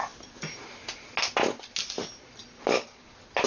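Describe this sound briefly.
A dog sniffing in short quick snuffles, some close together and some spaced out.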